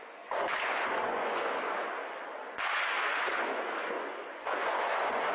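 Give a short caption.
Heavy gunfire from tanks on a ridge.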